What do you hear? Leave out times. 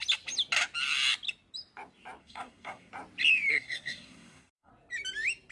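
Male Javan myna (jalak kebo) singing a fast, near-continuous run of harsh squawks, chattering notes and quick whistled sweeps.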